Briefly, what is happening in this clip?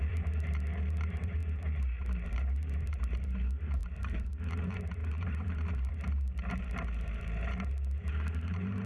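Trailmaster 150 XRX go-kart's GY6 150cc engine running under way on an off-road trail.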